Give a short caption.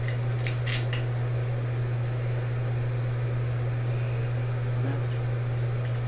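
A steady low hum.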